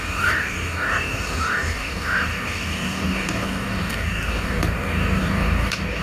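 A crow cawing five times in a row, the caws a little over half a second apart. Later two sharp clicks come about a second apart, the second the loudest sound.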